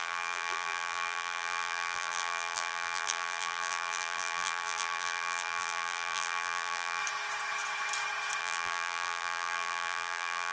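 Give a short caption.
Steady hum of kitchen machinery.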